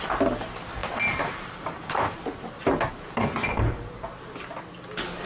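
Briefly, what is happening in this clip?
Crockery and cutlery clinking and knocking in a series of separate short knocks.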